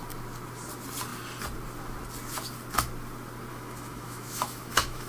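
Trading cards being flipped through one at a time in gloved hands: soft slides of card stock and a few light flicks, the clearest about two and a half and four and a half seconds in, over a low steady hum.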